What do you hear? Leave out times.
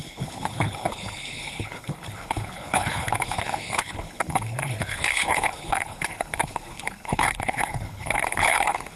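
Underwater sound through a diver's camera housing: water noise and gurgling bubbles, with many irregular clicks and knocks from gear moving against the housing.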